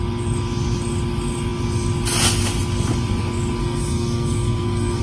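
A brief leafy rustle-swish about two and a half seconds in as an insect net is swept through shrub foliage, over steady outdoor hum and faint repeated insect chirping.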